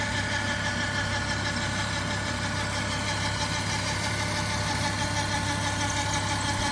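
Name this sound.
tractor engine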